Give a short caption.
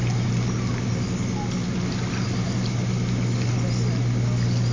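Steady low mechanical hum.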